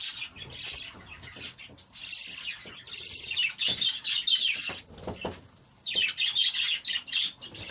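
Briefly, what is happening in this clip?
Several budgerigars chirping and chattering in irregular bursts of rapid high twitters.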